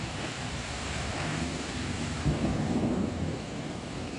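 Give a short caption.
Heavy rain pouring steadily on a flooded road.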